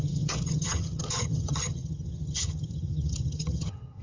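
Scales being scraped off a whole fish against the edge of an upright boti blade: a run of quick rasping strokes, about seven in the first two and a half seconds, then the scraping stops.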